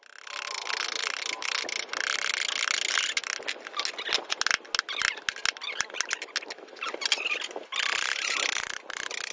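Steel carving gouges and chisels cutting into a wooden panel by hand: a quick run of sharp clicks and scraping, squeaky cuts as the blade shaves the wood.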